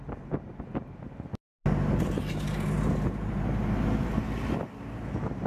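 Riding in the open back of a red Chiang Mai songthaew shared taxi: wind buffets the microphone in quick gusts, then after a brief cut the truck's engine and road noise run steadily and loudly.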